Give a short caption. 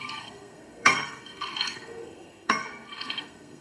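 Spatula edge knocking against a glass baking dish while cutting set jelly into cubes.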